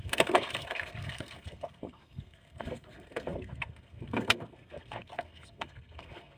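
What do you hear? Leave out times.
Live swimming crabs clicking and scraping their shells and legs against a hard plastic tub while hands rummage through them, with scattered sharp clicks and two longer stretches of rustling.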